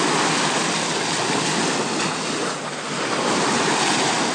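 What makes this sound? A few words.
ocean waves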